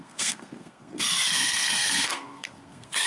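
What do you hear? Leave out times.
Makita DTD154 18 V brushless impact driver driving a 5 cm screw into wood in its slow mode.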